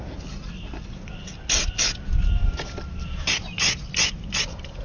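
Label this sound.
spray paint can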